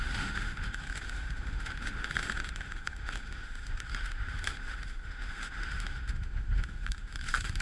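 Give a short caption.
Storm wind buffeting a GoPro's microphone in a steady low rumble, over the rushing of storm-surge seawater flooding across the road, with a few sharp ticks here and there.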